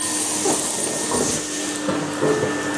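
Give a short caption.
Numatic Henry cylinder vacuum cleaner running steadily, a motor hum under a strong rush of air, while the floor tool is pushed over carpet. Its air rush dips a few times, and small clicks and knocks come as bits of paper and grit are sucked up.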